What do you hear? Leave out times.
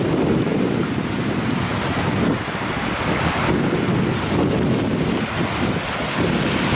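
Wind buffeting the camera microphone over small waves lapping in shallow sea water, with a rumble that rises and falls in gusts.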